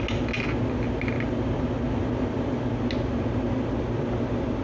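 A few light clicks and taps of a piston in a fitted ring compressor sleeve being handled and set onto a cylinder bore of an aluminium engine block, several in the first second and a half and one more about three seconds in, over a steady low hum.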